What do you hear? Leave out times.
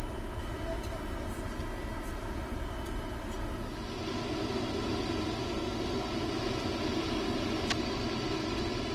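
Steady cabin noise of a jet airliner in flight: engine and rushing air.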